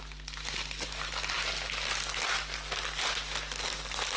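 Small shipping envelope being handled and opened by hand: a continuous run of irregular crinkling rustles.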